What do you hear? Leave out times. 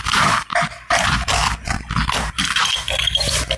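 Small metal padlock being worked at the ear: a string of sharp clicks and clinks as the shackle is pushed into the lock body and snapped shut.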